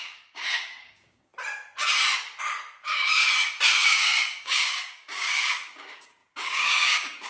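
A parrot screeching over and over: about a dozen loud, harsh calls, each under a second long.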